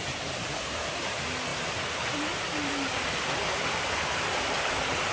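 Waterfall: a steady rush of falling water that swells slightly over the few seconds.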